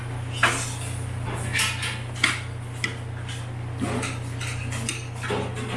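Metal chopsticks clicking and scraping against a plate of rice during eating, about six short sharp clicks spread irregularly, over a steady low hum.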